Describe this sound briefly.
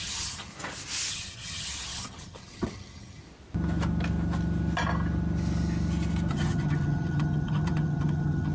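A hand brushes and rubs over a fur hide in a few irregular strokes.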